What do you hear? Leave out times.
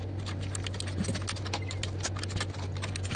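Keycaps being pressed onto a mechanical keyboard's blue switch stems: many irregular, light plastic clicks and clacks, over a steady low hum.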